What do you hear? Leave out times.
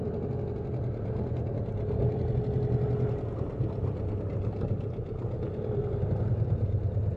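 A small boat's outboard motor running steadily as the boat moves along the water, a constant engine hum with a steady mid-pitched tone.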